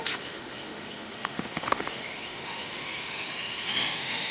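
JR Forza 450 RC helicopter spooling up on the ground: from about halfway a whine sets in and rises steadily in pitch as the rotor speeds up. A few footsteps scuff on gravel before it.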